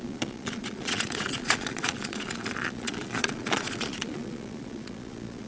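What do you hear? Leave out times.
Light clicks and rattles of small BeadOs beads being picked from a plastic sorting tray and set into a plastic pegboard layout tray.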